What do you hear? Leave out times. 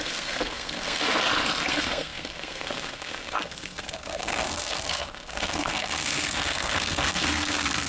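Large foam sponges soaked in soapy detergent water squeezed and kneaded by hand, over and over.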